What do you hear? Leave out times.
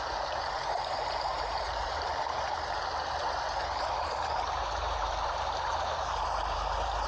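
Rushing water flowing steadily, an even unbroken wash of sound with a low rumble underneath.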